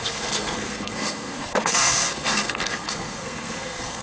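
Handling of an antique Black Forest cuckoo mantle clock's wooden case: one sharp knock about two seconds in, followed by a brief rustle, and a small click near the end.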